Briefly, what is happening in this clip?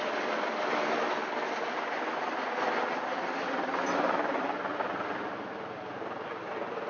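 Light helicopter flying low overhead.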